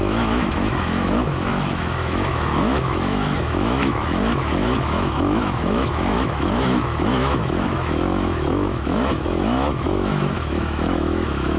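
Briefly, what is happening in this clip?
Dirt bike engine revving up and down again and again as it is ridden hard along a wooded trail, heard from on board the bike.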